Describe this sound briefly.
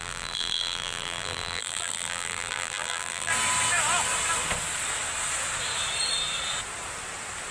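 Road traffic at a roadside checkpoint, with a steady engine rumble and car horns tooting in short bursts.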